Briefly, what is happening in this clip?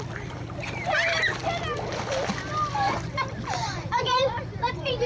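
Children shrieking and calling out while splashing in shallow lake water, with water splashes.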